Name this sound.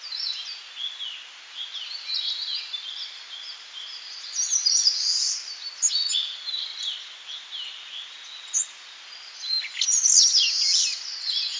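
bird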